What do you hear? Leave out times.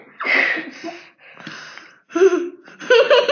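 Two girls laughing and giggling through closed mouths, in short bursts.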